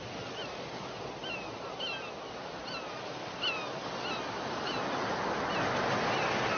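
Surf washing on a shore, growing steadily louder. Over it come short, falling bird calls, one or two a second.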